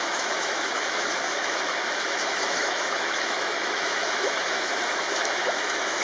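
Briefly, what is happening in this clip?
Shallow river flowing over a stony bed: a steady, even rushing of water.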